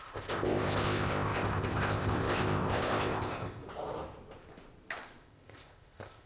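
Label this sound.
garage door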